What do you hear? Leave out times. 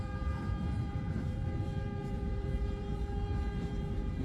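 Freight cars rolling past close by, with a steady rumble and the clatter of wheels over the rail joints.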